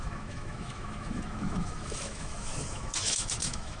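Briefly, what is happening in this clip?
Handling noise as a freshly caught snapper is moved about on a boat deck.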